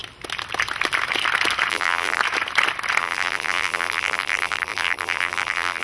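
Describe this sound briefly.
Crowd applauding: a few scattered claps.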